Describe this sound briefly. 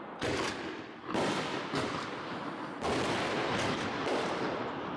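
Aerial fireworks shells bursting in quick succession, a near-continuous run of loud bangs and crackle.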